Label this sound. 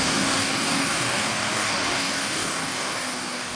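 fire engine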